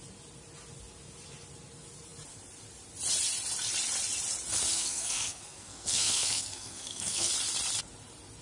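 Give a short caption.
Potato pieces dropped one at a time into hot oil in a steel kadai, each setting off a loud burst of sizzling.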